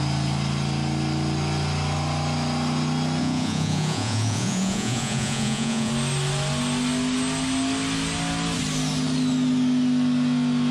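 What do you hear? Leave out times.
Turbocharged Corvette V8 running a slow wide-open-throttle pull on a chassis dyno. The engine note climbs steadily in pitch under a rising turbo whine.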